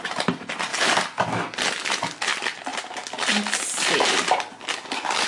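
Cardboard blind box being opened by hand and the foil bag inside it crinkling and crumpling, a dense run of crackles throughout.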